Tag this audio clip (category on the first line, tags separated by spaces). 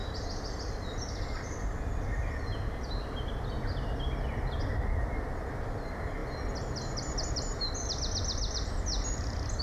Soundscapes > Nature
field-recording raspberry-pi meadow soundscape nature